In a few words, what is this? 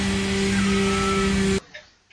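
ticking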